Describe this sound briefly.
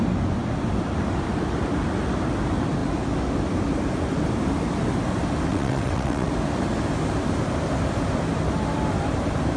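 Steady, loud roar of a blast furnace cast house during tapping, with molten iron and gas rushing out of the opened tap hole.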